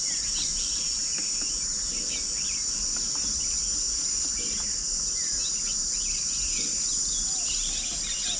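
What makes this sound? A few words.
insects and birds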